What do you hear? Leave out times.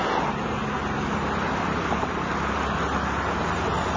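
Road traffic noise: a steady hum of passing vehicles.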